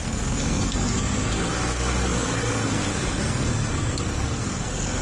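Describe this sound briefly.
VW Beetle buggy's engine running steadily as the buggy drives over a sandy dirt track, with a few light knocks.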